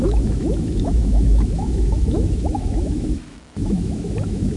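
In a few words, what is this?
underwater bubbling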